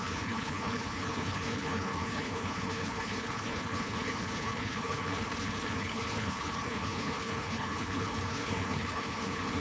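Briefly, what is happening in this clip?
Carrier 58PAV gas furnace starting a heating call: a click.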